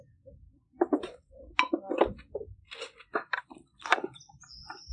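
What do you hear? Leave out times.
Knife clinking and scraping on a plate while goose meat is cut, and plates knocking on a wooden table, with people talking.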